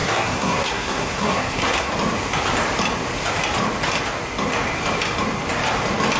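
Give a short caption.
Industrial pancake production line running, its conveyors and cooking plate giving a steady mechanical clatter with frequent light clicks and knocks.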